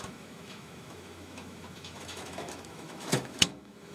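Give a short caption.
Window blinds rattling and clacking: irregular clicks and knocks scattered throughout, a few of them sharp and loud.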